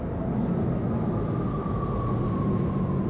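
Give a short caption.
Electric commuter train running on the elevated tracks.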